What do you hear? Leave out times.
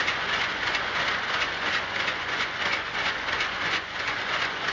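Textile mill machinery running.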